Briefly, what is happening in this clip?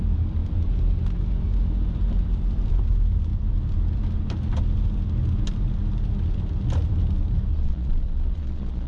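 A car being driven, giving a steady low rumble of engine and road noise.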